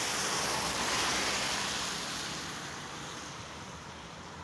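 A car driving past on a rain-soaked road, its tyres hissing over the wet surface. The sound is loudest about a second in, then fades as the car moves away.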